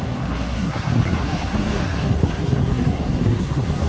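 A bus engine running as the bus drives up close, with road traffic noise.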